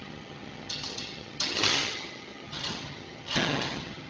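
Stick-welding electrode being struck against a steel tube to start the arc: several short crackling bursts about a second apart as the arc catches and breaks, the loudest near the end, then a steadier arc crackle takes over.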